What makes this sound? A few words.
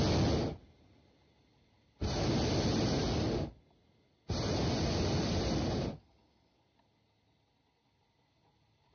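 balloon burner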